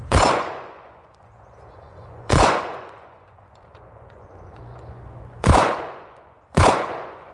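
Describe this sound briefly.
Ruger LCP .380 ACP pocket pistol firing five single shots at uneven intervals.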